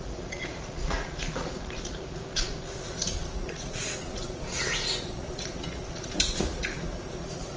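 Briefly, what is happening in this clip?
Eating sounds from people taking rice with their fingers: irregular wet squishing, chewing and lip smacks, with a few light clicks against plates.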